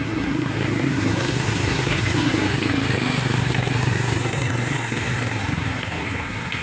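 Steady hum of a motor vehicle engine with road noise, its pitch drifting slightly about one and a half seconds in.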